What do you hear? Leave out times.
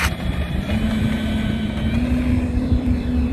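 Electric motor and propeller of an FMS Pitts Special 1400 V2 RC biplane throttling up for takeoff. Its hum and whine rise in pitch in steps as the plane rolls out and climbs away, over a steady low rumble.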